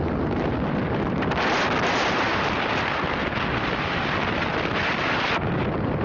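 Loud wind rushing over the microphone, with road noise, while filming from a car moving at highway speed. The rush grows brighter and stronger about a second in and drops back about a second before the end.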